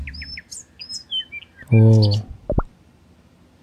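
Small birds chirping in short, high calls for about the first two seconds.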